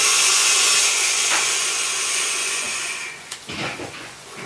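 Long draw on an e-cigarette: a steady hiss of air pulled through the atomizer for about three seconds, fading out. It is followed by a few short breathy puffs as the vapour is exhaled.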